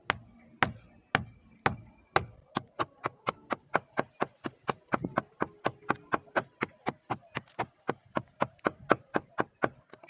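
Small hand pick chipping hardened concrete crust along a concrete roof ridge: a run of sharp knocks, about two a second at first, then quickening to three or four a second, stopping shortly before the end.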